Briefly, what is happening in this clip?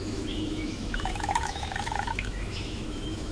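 Onion juice trickling and dripping into a clay pot as a cloth full of grated onion is wrung out by hand.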